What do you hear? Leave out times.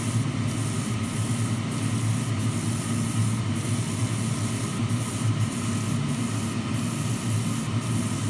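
Airbrush spraying thin gloss black paint in light mist coats: a steady hiss of air and paint.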